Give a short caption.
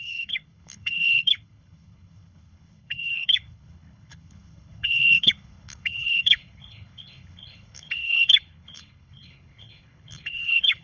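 Ashy tailorbird singing.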